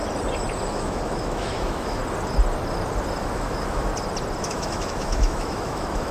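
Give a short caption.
Crickets chirring in a steady pulsing trill over a broad, even hiss of distant road traffic below, with scattered low thumps.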